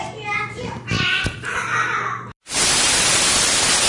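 A small child's voice talking, then it cuts off and a loud, even TV-static hiss starts about two and a half seconds in.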